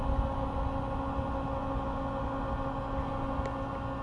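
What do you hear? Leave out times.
Steady electrical hum of a running full-height 5¼-inch 5 MB external hard drive unit for a TRS-80.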